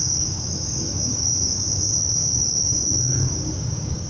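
Crickets chirring in a steady, unbroken high-pitched chorus.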